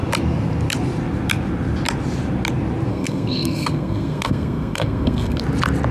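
Homemade slime being squeezed and poked by hand, giving sharp wet clicks and pops about twice a second.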